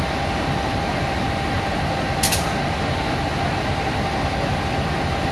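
CC 203 diesel-electric locomotive idling while standing, a steady low engine rumble with a constant whine over it. Three brief sharp clicks come through, a few seconds apart.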